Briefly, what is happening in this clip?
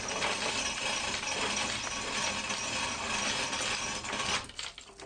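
Hoist chain clinking and rattling in long runs with short pauses, as the chain hoist lifts an engine.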